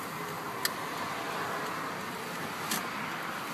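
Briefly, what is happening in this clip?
Steady road and tyre noise of a car driving slowly, heard from inside the cabin.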